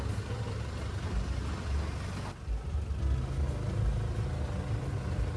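Long-tail boat engine running steadily as the boat moves along, a continuous low drone with a brief dip about two and a half seconds in.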